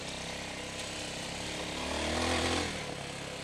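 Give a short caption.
TDR 300 dirt bike engine running under way on a rough track.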